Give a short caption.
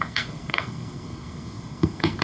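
Texturing hammer tapping a sterling silver wire hook clasp on a metal bench block.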